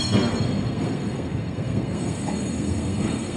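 Tyre-shop workshop noise: a brief, loud, high-pitched mechanical whine at the very start that fades out within about a second, followed by a steady low rumble and hiss.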